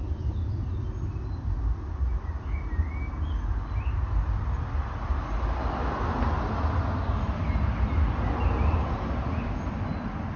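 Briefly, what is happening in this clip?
Backyard outdoor ambience: a constant low rumble.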